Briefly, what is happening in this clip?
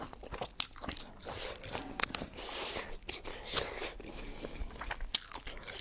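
A person chewing and biting grilled sausage close to the microphone: a long, uneven run of small wet clicks and smacks from the mouth.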